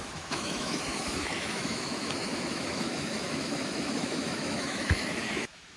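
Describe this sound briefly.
A few footsteps on the trail.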